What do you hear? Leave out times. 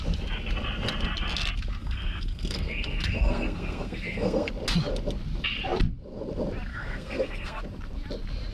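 Handling noise from a police body camera worn by an officer moving out of a patrol car: rustling and scattered knocks over a steady background.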